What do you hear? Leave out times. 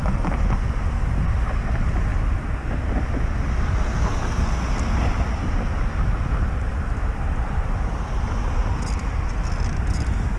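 Wind buffeting the microphone of a camera riding along on a moving bicycle: a steady low rumble.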